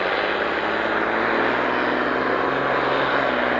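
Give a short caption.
International Harvester 1466 tractor's turbocharged six-cylinder diesel running hard under full load as it pulls a weight-transfer sled, a steady, heavy engine sound throughout.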